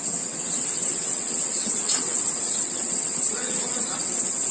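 Steady high-pitched insect chorus, running without a break.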